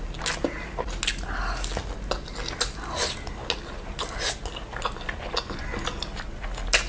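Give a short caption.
Close-miked eating sounds: a person chewing and biting mutton curry and rice eaten by hand, with a steady run of wet mouth clicks throughout.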